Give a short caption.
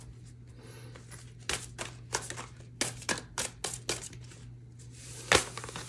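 Tarot cards being shuffled and handled.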